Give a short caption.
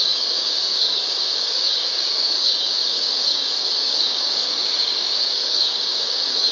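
Hampton Bay St Claire ceiling fan running steadily, a high, even hiss-like whine.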